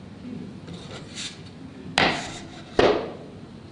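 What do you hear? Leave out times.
Wooden knocks from a bentwood wooden rice tub being opened.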